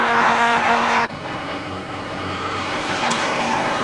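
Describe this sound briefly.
Road traffic: cars driving through an intersection, a steady wash of tyre and engine noise.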